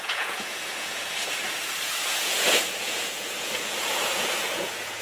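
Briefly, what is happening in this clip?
Water splashing and sloshing as a Ram pickup truck drives through a shallow stream.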